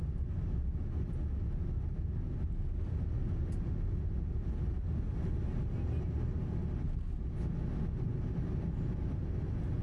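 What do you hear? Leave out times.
Boeing 787-10's Rolls-Royce Trent 1000 engines at takeoff power heard from inside the cabin: a loud, steady low rumble as the airliner rolls down the runway, lifts off and climbs.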